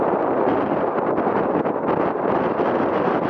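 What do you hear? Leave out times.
Steady wind buffeting the microphone, mixed with the wash of choppy sea water around a small boat.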